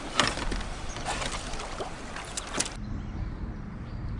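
Dry twigs and branches of a fallen tree cracking and scraping against a kayak and the angler as it pushes into them, in a string of sharp snaps. After about three seconds this gives way to a quieter steady low hum.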